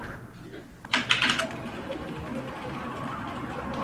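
A short quick run of computer keyboard key clicks about a second in, over faint room tone.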